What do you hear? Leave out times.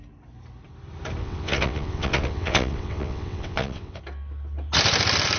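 Impact wrench running in the bolts of a new rear lower control arm.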